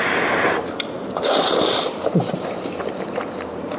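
Close-miked mukbang eating sounds: a loud, hissy slurp of black bean noodles (jajangmyeon) about one and a half seconds in, between softer chewing and small wet clicks.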